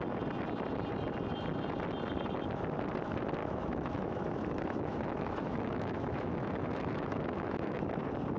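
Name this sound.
wind noise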